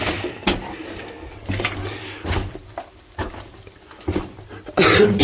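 Scattered light clicks and scuffs, then about five seconds in one loud explosive breath from the person filming, a single burst of about half a second.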